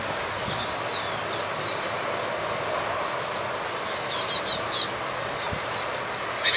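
Great tits calling with short, high chirps and quick down-slurred notes all through, with louder clusters of rapid notes about four seconds in and again near the end, over a steady background rush.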